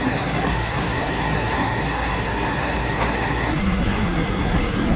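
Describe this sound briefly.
Heavy diesel truck engines idling steadily.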